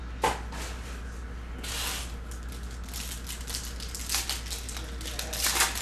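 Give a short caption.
Foil wrappers of 2022 Topps Chrome baseball card packs crinkling as they are handled, with scattered sharp rustles and taps.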